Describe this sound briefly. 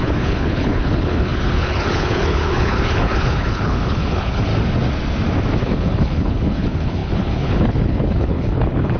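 Wind buffeting the microphone of a camera riding on a moving bike: a loud, steady rushing noise, heaviest in the low end, with street traffic under it.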